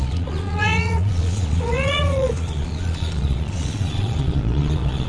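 A cat meowing twice: two short calls, the first rising a little, the second arching up and back down.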